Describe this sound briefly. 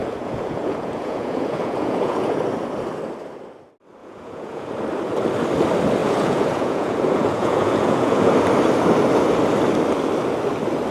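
Sea waves washing against shore rocks.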